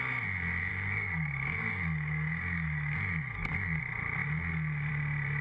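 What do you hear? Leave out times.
125cc grass-track motorcycle engine on a stationary bike, revved up and down again and again in quick blips, its pitch swooping and falling back toward idle.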